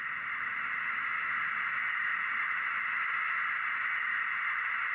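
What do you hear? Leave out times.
Steam locomotive safety valve blowing off, a recorded sound played by the DCC sound decoder of a Bachmann GWR 94XX pannier tank model through its small onboard speaker.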